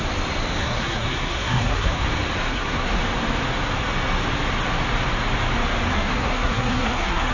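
SFO AirTrain automated people-mover car pulling into the station platform and coming to a stop behind the platform screen doors: a steady rolling and running noise.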